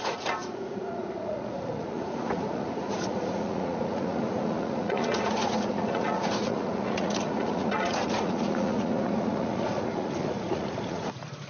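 Jeep driving over a snowy trail, heard from inside the cab: a steady engine and tyre drone with a few sharp knocks and rattles as it bumps along. About eleven seconds in it cuts abruptly to a quieter, lower engine sound.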